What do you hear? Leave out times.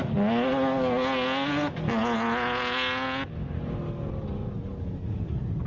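Rally cars at racing speed. First a BMW E30 M3's four-cylinder engine revs hard, its pitch climbing and dropping with each gear change. After a sudden cut, a Ford Escort Mk2 rally car's engine builds up and revs through its gears in the same way as it approaches and passes.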